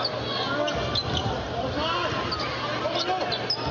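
A basketball dribbled on a hardwood court, with the arena crowd chattering behind it.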